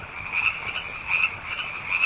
Nichols Canyon Rd, Los Angeles, CA, USA - Frogs in Spring
Quiet evening in the Hollywood Hills... aside from the frogs. Tried a few different mic techniques. Binaural turned out the best.